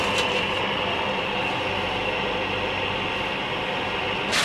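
Steady hum of a room air conditioner, with a brief, sharp noise near the end as a cloth item is handled.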